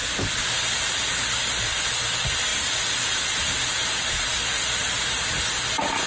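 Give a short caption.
Diced sweet onions sizzling in melted margarine in a wok: a steady frying hiss.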